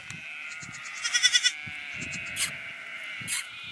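Sheep bleating: one loud, quavering bleat about a second in, over fainter steady bleating from the flock, with a few short clicks near the end.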